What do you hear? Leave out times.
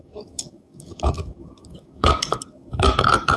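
Close-up crunching bites and chewing of a hard, chalky white block, an irregular run of dry crunches.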